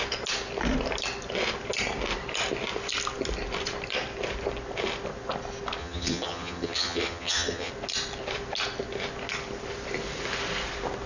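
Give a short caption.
Close-miked eating sounds: a person chewing and biting food.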